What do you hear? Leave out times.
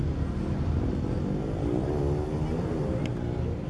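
Truck engines running in a steady low rumble.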